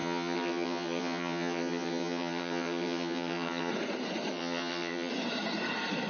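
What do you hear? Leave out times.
A 205-series electric commuter train passing at close range, its wheels running steadily and loudly over the rails.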